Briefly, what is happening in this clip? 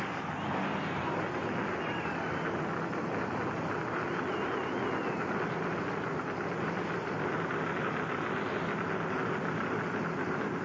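A field of NASCAR Winston Cup stock cars' V8 engines fired up and running together on the starting grid, a loud, dense, steady rumble.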